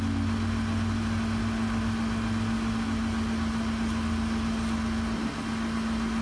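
A steady low hum with one constant tone and a faint hiss, unchanging throughout.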